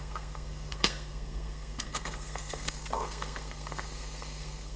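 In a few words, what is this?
room tone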